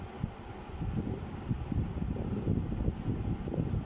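Cloth being rubbed across a whiteboard to erase it: an uneven, low scrubbing noise.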